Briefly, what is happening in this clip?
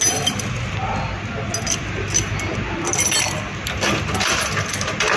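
Keys jangling and a string of sharp metallic clicks as locks and latches on a metal security gate and an apartment door are unlocked and opened.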